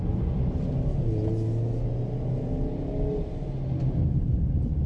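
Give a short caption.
Mazda MX-5 Miata RF's four-cylinder engine heard from inside the cabin, repeatedly rising and falling in revs as the car accelerates and eases off, over a steady low rumble of the car on the wet road.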